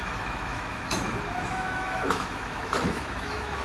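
Farmtrac 60 tractor's diesel engine running steadily, with three short sharp knocks.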